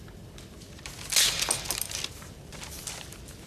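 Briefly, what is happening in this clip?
Paper test sheets rustling and crinkling, with pencils tapping and scratching on them.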